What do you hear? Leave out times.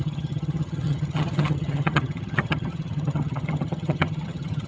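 Motorcycle engine running steadily while being ridden.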